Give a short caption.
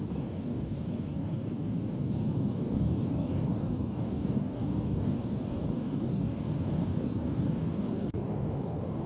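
Heavy Pacific storm surf: big waves breaking continuously among rocks.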